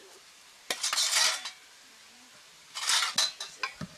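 Stainless steel lid being worked off a small steel container on a steel plate: metal scraping and clinking in two loud bursts, about half a second in and again about two and a half seconds in.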